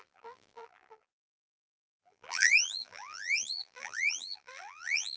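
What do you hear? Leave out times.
A series of animal calls. Two long, deep calls rise and fall in pitch.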